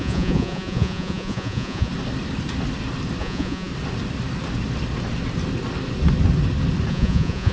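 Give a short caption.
Rolling thunder rumbling low over steady rain.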